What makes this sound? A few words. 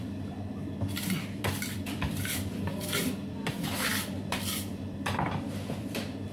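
dough scraper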